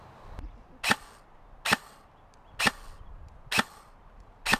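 Custom KWA KM4 airsoft electric rifle firing five single shots, about one a second, each a short sharp crack.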